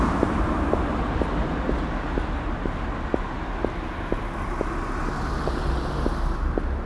Valvasorjeva ulica, Maribor, Slovenia - walking
among steps and car fraffic